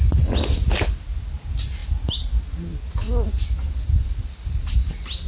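Rural outdoor ambience: steady high insect chirring under a low rumble, with scattered knocks (the loudest about half a second in) and a faint distant call a little past the middle.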